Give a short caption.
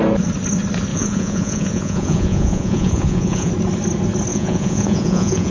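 Large pot of fish curry boiling hard over a wood fire, bubbling and hissing.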